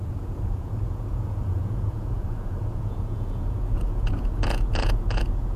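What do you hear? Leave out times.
Steady low rumble of a car driving, heard from a dashcam inside the car.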